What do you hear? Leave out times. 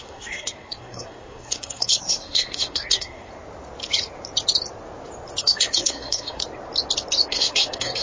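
Mouse squeaking.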